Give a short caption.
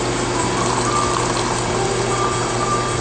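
Clicks and rustles as a tea bag is dropped into a plastic pitcher.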